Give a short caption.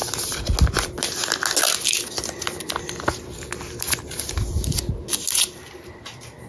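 Clear plastic card sleeve crinkling and crackling as a trading card is handled and slid into it, in irregular rustles and clicks.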